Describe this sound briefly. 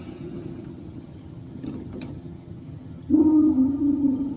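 Great Dane puppies play-barking and growling as they wrestle.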